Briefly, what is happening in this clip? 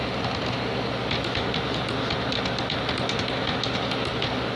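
Typing on a computer keyboard: quick runs of key clicks broken by short pauses, over a steady low hum.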